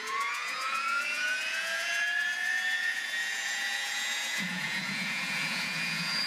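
Rolls-Royce Allison helicopter turboshaft of an MTT Y2K turbine superbike spooling up on start: a whine of several tones that climbs steeply in pitch, then levels off. A steady lower rumble joins in about four seconds in.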